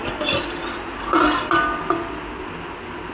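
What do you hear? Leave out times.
Dishes and utensils clattering: about five sharp clinks and knocks, each with a brief ring.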